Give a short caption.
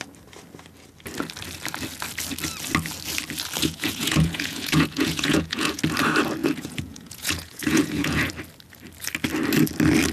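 Knife and fork cutting through a roast German pork hock (Schweinshaxe) with a crisp, hard-roasted skin: crackling and crunching with many sharp cracks, in several passes with short pauses between them.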